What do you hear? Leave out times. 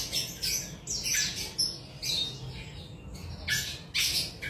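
Cucak jenggot (grey-cheeked bulbul) calling.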